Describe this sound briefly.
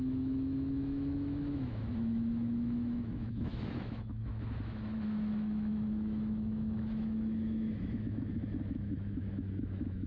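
Triumph Speed Triple's 1050 cc three-cylinder engine through an aftermarket exhaust, under way.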